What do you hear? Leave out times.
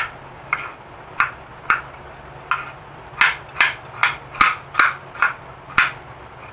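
Kitchen knife chopping tomatoes on a wooden cutting board.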